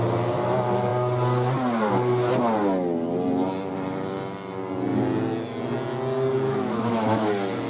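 Several 150cc four-stroke underbone racing motorcycles at high revs, their engine notes overlapping, the pitch dropping and climbing again as they ride through a corner.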